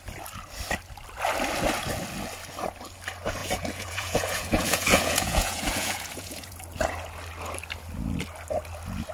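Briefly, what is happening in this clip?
Water splashing and sloshing as a Rottweiler swims, paddling through muddy pond water.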